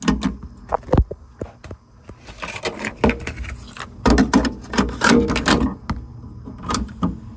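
Mechanical clicks and clunks from a TEAC W-350 cassette deck being handled: the eject key is pressed, the cassette door swings open, and a cassette is pushed in and the door snapped shut. The sounds come as separate sharp knocks, busiest and loudest in the middle of the run.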